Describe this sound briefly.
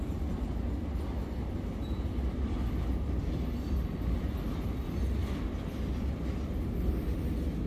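Union Pacific freight train cars rolling past with a steady rumble of wheels on rail.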